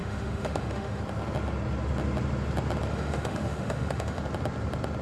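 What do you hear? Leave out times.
Caterpillar C13 diesel engine of an MCI D4500CL coach, heard from on board, running hard under load.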